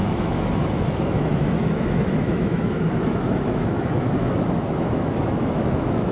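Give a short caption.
An automatic car wash's power air dryers blowing over the car, a loud, steady rush of air.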